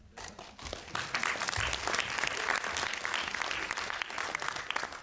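Audience applauding: many hands clapping, starting about half a second in, swelling about a second in, and stopping abruptly near the end.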